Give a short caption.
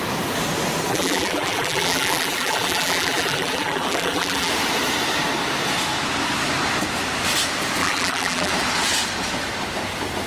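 A DD51 diesel-hydraulic locomotive passes close by, its twin diesel engines running loud.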